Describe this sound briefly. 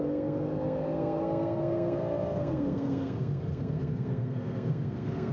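Turbocharged BMW 340i straight-six, fitted with an upgraded hybrid turbo, at full throttle inside the cabin.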